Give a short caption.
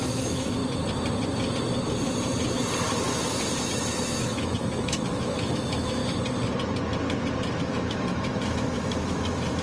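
Running noise of an FS E.656 electric locomotive heard from its cab: a steady rumble of wheels on rail and running gear while the train travels along the line.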